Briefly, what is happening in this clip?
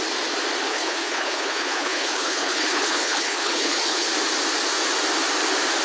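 Flash-flood torrent of muddy water rushing by: a steady, dense rush of water noise.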